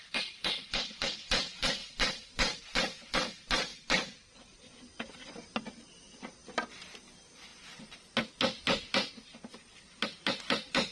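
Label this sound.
hammer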